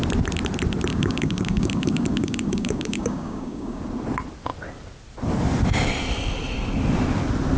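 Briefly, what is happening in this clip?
Close-up ASMR scratching and brushing on the microphone: fast runs of fine ticks.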